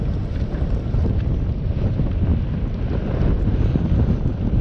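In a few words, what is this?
wind noise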